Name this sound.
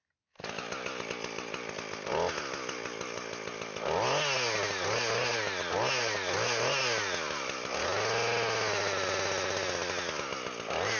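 chainsaw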